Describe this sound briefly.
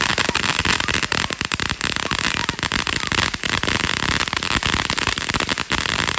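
Ground fountain firework spraying sparks: a continuous hiss packed with rapid, irregular crackling pops.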